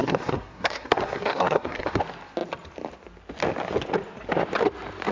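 Inflated latex balloons rubbing and squeaking against one another as a five-balloon cluster is handled and pressed down onto a stacked column, with irregular short knocks and rustles throughout.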